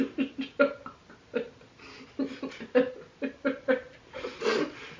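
Two women laughing with their mouths full, muffled and broken into short bursts, with a loud breathy exhale about four and a half seconds in.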